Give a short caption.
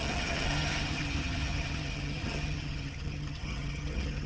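Motocross bike engine heard from an onboard camera, revving up and down again and again as the rider opens and closes the throttle around the track, with a few knocks from the bike over the bumps.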